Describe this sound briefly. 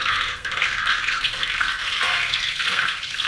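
Flour-coated snakehead fish pieces sizzling in hot oil in a wok.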